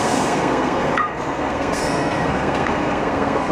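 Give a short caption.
Steady mechanical hum and hiss of workshop machinery.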